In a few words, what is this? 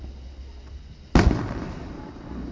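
fireworks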